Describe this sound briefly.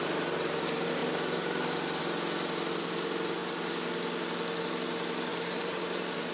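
A 2010 BMW R1200RT's air/oil-cooled boxer-twin engine starting up.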